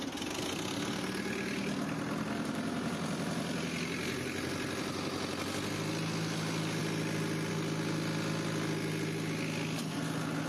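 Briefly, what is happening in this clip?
Fiat 640 tractor's diesel engine running as the tractor is driven.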